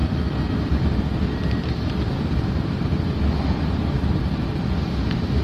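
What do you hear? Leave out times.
Steady low rumble of an underground subway platform's ambience, even in loudness throughout, with faint thin high tones now and then.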